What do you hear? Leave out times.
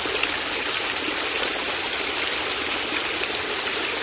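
Steady rushing of running water, like a stream, with an even level throughout and no breaks.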